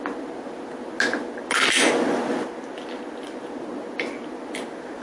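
Small glass perfume bottles handled in a wicker basket: a click, then a louder knock and rattle of glass about one and a half seconds in, and a few light taps later.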